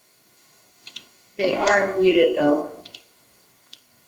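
A person's voice says a brief, soft phrase of about a second and a half, a little past the middle. A couple of faint clicks come just before and just after it.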